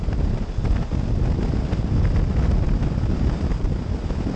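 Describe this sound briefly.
Wind buffeting the microphone on a moving Triumph Thruxton 900 motorcycle, over the sound of its parallel-twin engine running at road speed.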